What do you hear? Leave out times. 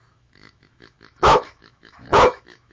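A plush pig toy's squeaker squeezed rapidly in two runs of quick, evenly spaced squeaks.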